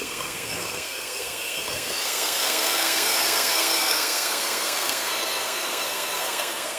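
Electric hand mixer running, its beaters whirring through thick cream cheese batter in a plastic bowl. The motor whine grows louder about one and a half seconds in, then slides down in pitch and winds down near the end.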